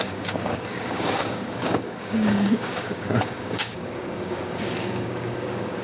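Two people kissing close up: a few sharp lip smacks and the rustle of clothing over a steady low hum.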